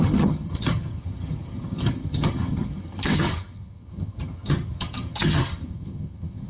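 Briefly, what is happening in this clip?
Pneumatic 18-gauge brad nailer firing brads into wood trim: sharp snapping shots at uneven intervals, about five loud ones, with softer clicks and knocks of the trim being handled in between.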